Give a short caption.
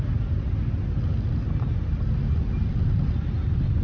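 A steady low rumble.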